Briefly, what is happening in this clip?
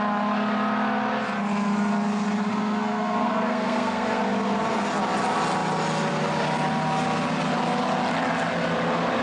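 Several historic racing cars accelerating hard away up the straight, their engines running at high revs over one another. Pitch climbs as they accelerate and drops back at gear changes.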